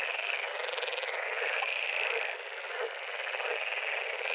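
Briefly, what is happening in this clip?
Frog pond chorus: many frogs calling at once in a dense, continuous din.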